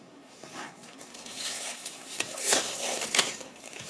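Paper, cardboard and plastic packaging of board-game components rustling and crinkling as they are handled in the box, with a few sharper crackles, the loudest a little past the middle.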